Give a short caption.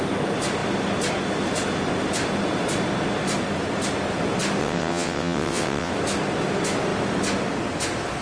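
Loud, steady ship engine-room machinery noise around a running oily water separator.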